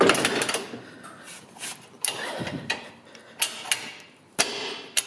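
Steel trailer-hitch parts handled by hand: a scraping clatter, then sharp metal knocks and scrapes as a trailer's ball coupling is set over the tow ball in the tractor's hitch receiver.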